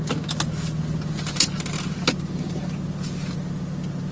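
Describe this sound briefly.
BMW E39 520i's M54 inline-six idling steadily through straight-piped stainless exhaust with two resonators.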